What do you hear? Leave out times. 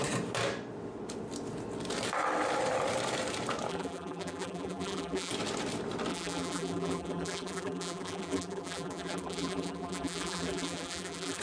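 Plastic cranberry bag being snipped open with scissors and crinkled as fresh cranberries are emptied into a plastic colander in a stainless steel sink.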